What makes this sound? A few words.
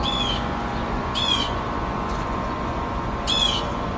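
bird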